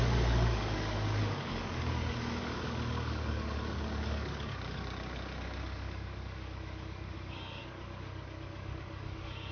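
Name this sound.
backhoe loader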